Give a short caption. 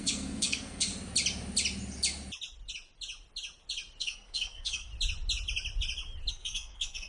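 Squirrel calls pieced together from several recordings. Scattered short high chirps come first.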